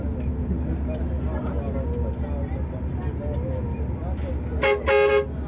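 A vehicle horn sounds about four and a half seconds in, a short toot followed by a longer blast of about half a second, over the steady low rumble of a Yutong coach heard from inside its cabin.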